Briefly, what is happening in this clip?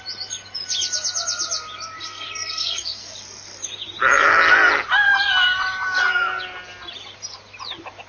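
Farmyard bird sounds.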